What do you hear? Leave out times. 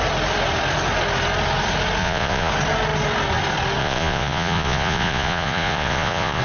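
Mahindra Bolero off-road vehicle's engine running under load as it crawls uphill on a rough dirt road, heard from on board: a steady rumble with a whine that wavers slightly in pitch.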